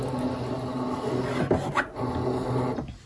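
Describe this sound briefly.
Brother ScanNCut DX230 cutting machine scanning the mat.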